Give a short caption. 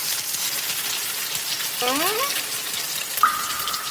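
Strips of pork belly sizzling in an oiled frying pan: a steady hiss of frying fat with scattered crackles and pops as the oil spatters.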